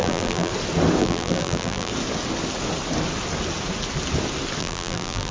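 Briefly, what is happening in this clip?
Steady rain falling on an umbrella and wet pavement.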